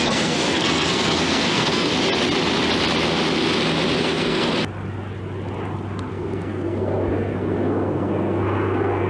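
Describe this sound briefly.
Epic LT single-engine turboprop with its Pratt & Whitney PT6A-67A turbine running, heard from the ground. First a broad rushing engine noise.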